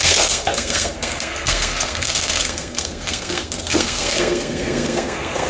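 Foil trading-card pack crinkling as it is torn open by gloved hands, loudest in the first second, followed by light rustles and clicks of the cards being handled.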